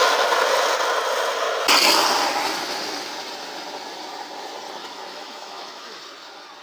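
Homemade gravity cart's wheels grinding and rattling on asphalt as it rolls past, a loud rough rolling noise that fades away steadily. There is a sharp click about one and a half seconds in.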